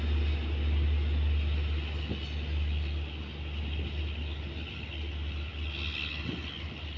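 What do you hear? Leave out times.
Bangladesh Railway intercity passenger coaches rolling past close by, wheels clicking over the rail joints.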